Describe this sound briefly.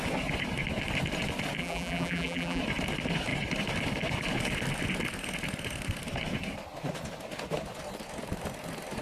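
Mountain bike rolling over dry grass and sandy dirt: knobby tyres crunching and the bike rattling, with wind on the microphone.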